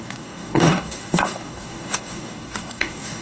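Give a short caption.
Scattered light knocks and taps of hands handling a fabric-covered cardboard tube on a craft table.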